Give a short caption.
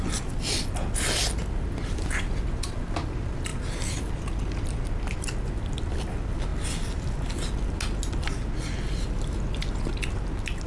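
Close-up eating sounds: people chewing and biting duck meat and sticky rice, eaten by hand, with many small wet smacks and clicks of mouths and fingers.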